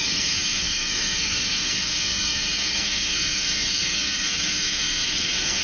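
Cordless electric screwdriver running steadily as it drives a small screw into a drone frame: an even whirring hiss with a faint steady tone.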